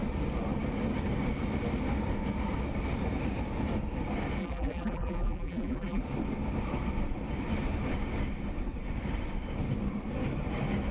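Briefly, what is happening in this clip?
Kita-Osaka Kyuko 9000 series subway train, with permanent-magnet synchronous motors and a VVVF inverter, running through a tunnel, heard from inside the car. It is a steady wheel-and-rail running noise with the car's air conditioning loud over it.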